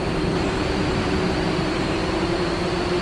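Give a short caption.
Small quadcopter drone's motors and propellers buzzing steadily, heard very close through the drone's own onboard camera, the pitch wavering up and down as the throttle keeps correcting against the wind.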